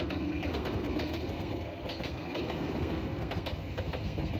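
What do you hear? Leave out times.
Passenger train with a locomotive.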